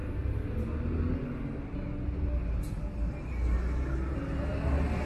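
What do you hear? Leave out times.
Motor traffic on a city street: a vehicle engine running close by with a deep, steady rumble over the general street noise.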